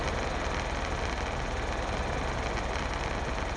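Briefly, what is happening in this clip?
Helicopter in flight: loud, steady rotor and engine noise, heaviest in the low end, with a few faint steady whine tones above it.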